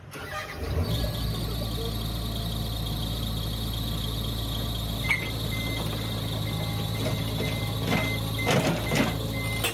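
Komatsu 130 excavator's diesel engine comes up to a steady run about half a second in. Partway through, a run of short, evenly spaced beeps starts, and a few sharp metal clanks follow near the end.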